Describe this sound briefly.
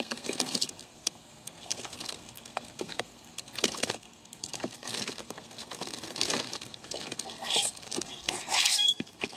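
Birds feeding: a busy, irregular patter of small pecking and scratching taps.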